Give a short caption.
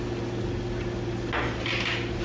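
A metal knife clicking and scraping against a container a few times, over a low steady hum: butter being scooped and scraped off the knife.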